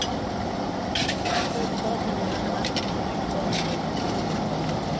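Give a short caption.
Steady rushing roar of gas burners firing under a row of clay-pot stoves, with sharp metal clinks of aluminium pot lids and pots being lifted and set down now and then.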